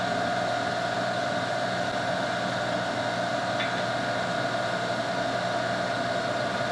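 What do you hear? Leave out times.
Hydraulic drive of a 1943 metal planer running steadily just after start-up.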